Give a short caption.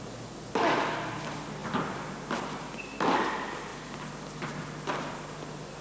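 A padel rally.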